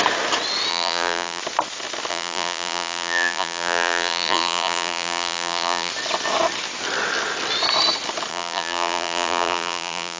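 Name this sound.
bird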